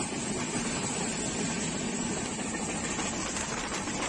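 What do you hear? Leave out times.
Loud, steady rush and rumble of a train running at speed, as the 12834 Howrah–Ahmedabad SF Express passes on the next track.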